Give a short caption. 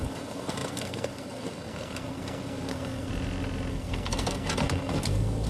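Sharp clicks and knocks from the car's cabin as the driver settles in, with keys jangling.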